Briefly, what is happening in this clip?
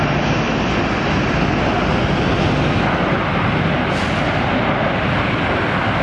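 Embraer ERJ-145 regional jet's twin rear-mounted turbofans, a steady jet rush as it lands and rolls out on the runway.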